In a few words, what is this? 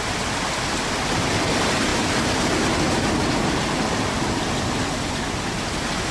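ocean waves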